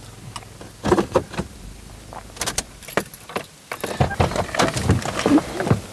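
Scattered clicks and rustles of a person moving in a car's driver seat and opening the door to get out, with one sharp latch click about four and a half seconds in.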